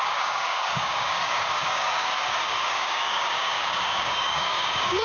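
A loud, steady hissing rush of noise without rhythm; near the end a high-pitched voice starts speaking over it.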